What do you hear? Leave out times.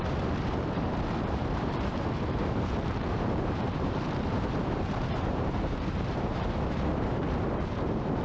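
Loud, steady wind rush over the microphone of a camera mounted on the outside of a car driving at highway speed, with the car's road noise mixed in.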